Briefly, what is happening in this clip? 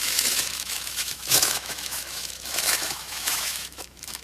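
Packaging being handled and unwrapped by hand: irregular crinkling and rustling.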